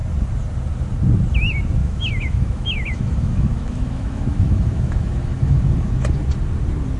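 Steady low outdoor rumble, with a bird calling three short falling chirps about one and a half seconds in and a single sharp click near the end.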